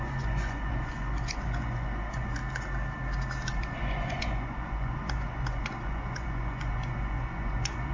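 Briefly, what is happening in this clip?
Scattered light clicks and taps from a computer mouse being handled.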